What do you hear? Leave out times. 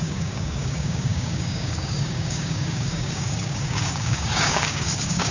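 A steady low rumble.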